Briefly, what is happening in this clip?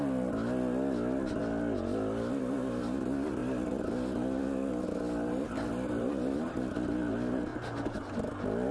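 Husqvarna TE250 two-stroke dirt bike engine under constant throttle changes.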